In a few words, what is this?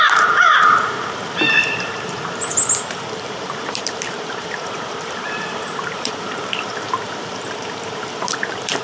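crow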